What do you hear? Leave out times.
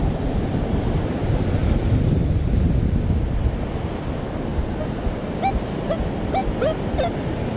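Wind buffeting the microphone over steady surf noise.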